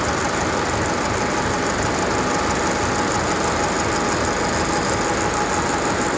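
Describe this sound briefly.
Conventional metal lathe running: a steady machine drone and gear noise with a faint steady whine.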